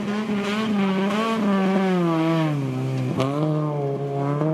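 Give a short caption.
Honda Civic Type-R rally car's four-cylinder engine revving hard through a corner.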